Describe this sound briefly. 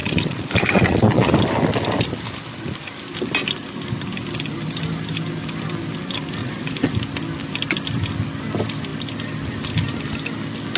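Batter-coated banana pieces deep-frying in hot oil: a steady crackling sizzle with scattered sharp pops.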